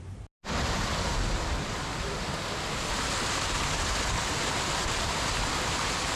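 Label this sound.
waterfall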